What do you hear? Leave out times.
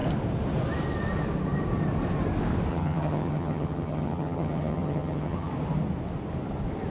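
Steady rush and churn of water around a round river rapids raft as it floats down the channel, with wind rumbling on the microphone.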